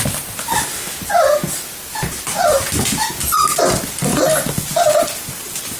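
Four-week-old puppies giving a string of short yips and whimpers, some sliding down in pitch, while they scuffle in play with an adult dog.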